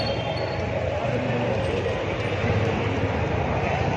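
Steady street-market background noise: a low rumble of traffic with faint voices of people around.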